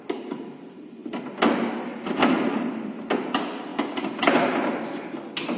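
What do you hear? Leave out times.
Screwdriver working the screws out of the plastic air-flow cover inside a frost-free refrigerator's freezer compartment.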